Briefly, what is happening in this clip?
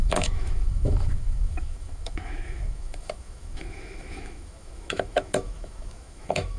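A screwdriver and metal parts clicking and knocking against the chainsaw's housing as screws are worked loose, in scattered sharp taps.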